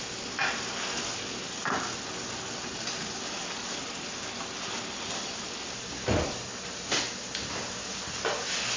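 Thick cream sauce of a chicken stew simmering with a low, steady sizzle in a stainless steel sauté pan, while a spoon scrapes through it and knocks against the pan a handful of times. The loudest, deepest knock comes about six and a half seconds in.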